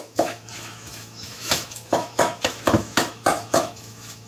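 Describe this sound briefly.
Salmon being mashed up in a bowl with a utensil.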